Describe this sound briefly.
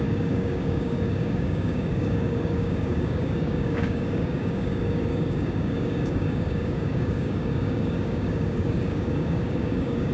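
Jet airliner cabin noise from a window seat beside the underwing turbofan engine during the descent to land: a steady, deep rush of engine and airflow with a constant hum.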